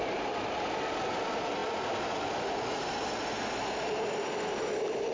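Nine-car BART train pulling out of an underground station past the platform: a loud, steady rush of wheels on rail with a whine that slowly falls in pitch.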